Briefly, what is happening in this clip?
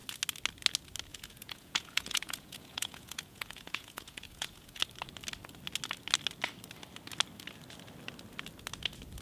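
An upright piano burning in the open.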